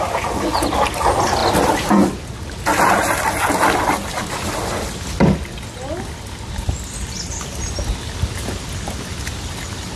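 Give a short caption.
Saluki puppy pawing and splashing in a muddy puddle: water sloshing and trickling.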